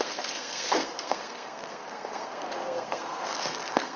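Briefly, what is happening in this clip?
Rustling and knocking of a phone being handled against clothing, with indistinct voices in the background.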